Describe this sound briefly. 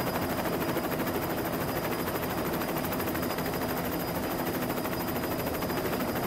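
Bus diesel engine running loud and steady, its note unchanged throughout with no revving or gear changes.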